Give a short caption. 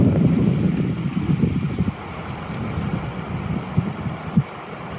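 Wind buffeting the phone's microphone in uneven gusts over the steady rush of river water running across a shallow rapid.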